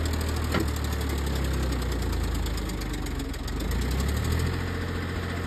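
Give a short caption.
Farmtrac Champion tractor's diesel engine running under load while hauling an empty trolley up a sandy slope, its speed rising and falling several times.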